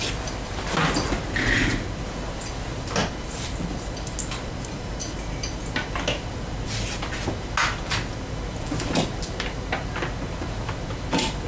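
Scattered clicks and knocks of small hard objects being picked up and set down on a workbench, with a louder rattling clatter about a second before the end.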